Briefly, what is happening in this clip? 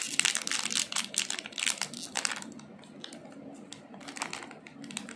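Plastic lollipop wrappers crinkling in irregular bursts as they are handled, snipped open with scissors and peeled off the candy.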